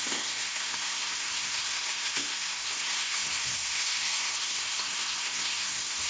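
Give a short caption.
Diced potato, onion and freshly added chopped tomato sizzling steadily in hot oil in a kadhai, stirred with a slotted metal spatula that scrapes the pan now and then.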